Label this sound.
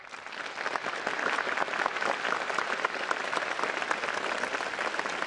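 applause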